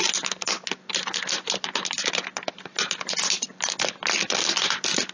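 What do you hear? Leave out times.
A Shopkins blind-bag wrapper being opened by hand, crinkling in quick, irregular rustles.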